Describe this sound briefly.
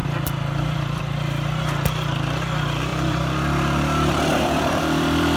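Motorcycle engine running while the bike is ridden over sand, its pitch rising and falling with the throttle.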